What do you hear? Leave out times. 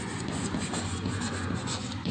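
Chalk writing on a chalkboard: a run of short scratching strokes and light ticks as words are written out.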